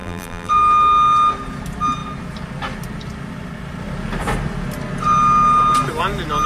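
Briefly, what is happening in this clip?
JCB TM telescopic wheeled loader running, heard from the cab, its reversing alarm beeping in two spells.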